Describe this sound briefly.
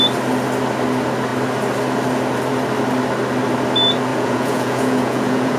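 Traction service elevator car travelling up: a steady hum made of several low droning tones.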